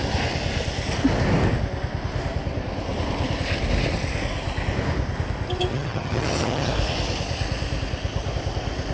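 Motorcycle engine running at low speed in city traffic, with a fast even pulse of firing, under a steady hiss of heavy rain and wet road.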